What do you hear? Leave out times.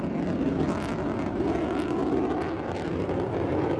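Twin F100 turbofan engines of a JASDF F-15J fighter at high power with afterburners lit during an aerobatic manoeuvre: a loud, continuous jet roar that rises and falls a little as the jet turns.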